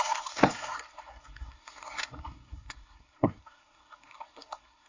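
Water splashing and sloshing against a boat's side, with two sharp thumps about half a second in and near three and a half seconds in, as a hooked fish is worked alongside the hull.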